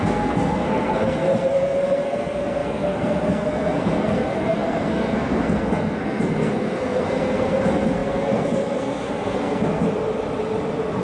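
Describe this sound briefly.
JR West 681 series electric train accelerating away.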